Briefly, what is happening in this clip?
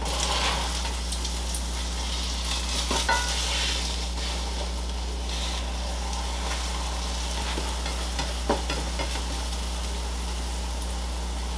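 Egg and spinach batter sizzling in hot oil in a frying pan.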